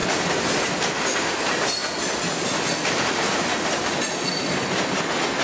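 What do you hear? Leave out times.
Freight train's tank cars and covered hoppers rolling steadily past: steel wheels on rail making a continuous rumble with rapid clicking over the rail joints, and a few brief faint high wheel squeals now and then.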